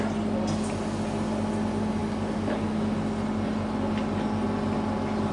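Steady hum of a running oxygen generator supplying an anaesthetic mask, with a few faint clicks from handling.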